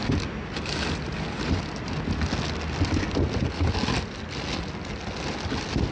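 Clear plastic bags rustling and crinkling as roof crossbars are handled in a cardboard box, with several dull knocks, the loudest just before the end.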